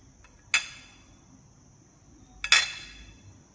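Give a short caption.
Serving spoon clinking against glass dishes while fish and curry are spooned from a bowl onto a plate of rice. There are six sharp clinks, each ringing briefly.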